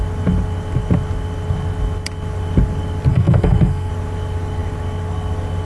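Computer keyboard keys clicking as a copied line of text is pasted again and again, a few scattered presses and then a quick run of several about three and a half seconds in, over a steady electrical hum.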